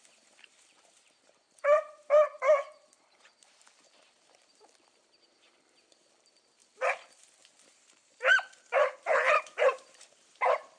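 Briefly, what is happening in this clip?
Rabbit hounds barking in short repeated calls on a rabbit's trail: three quick barks, a pause.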